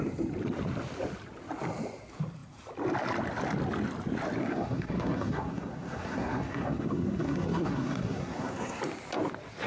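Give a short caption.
Wind buffeting the microphone and the sea washing around a small fishing boat: a steady rushing noise that swells and eases, with a few small knocks.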